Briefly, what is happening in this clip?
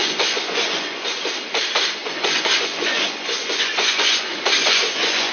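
Loaded container wagons of a long freight train rolling past, their wheels clicking again and again over the rail joints in a clickety-clack over a steady rumble and hiss.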